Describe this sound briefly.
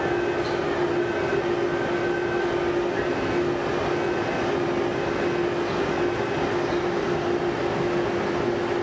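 The ferry MV Salish Eagle's engines and shipboard machinery running under way, a loud, steady drone with a constant low hum. Faint high pips repeat through most of it.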